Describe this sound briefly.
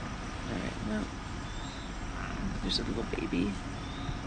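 Pickup truck's engine and tyre rumble heard from inside the cab while it rolls slowly along the road, the side window open.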